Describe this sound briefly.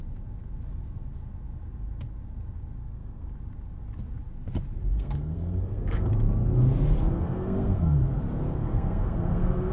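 Car engine idling.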